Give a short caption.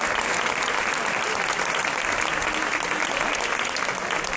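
Crowd applauding, a dense, steady clatter of many hands clapping.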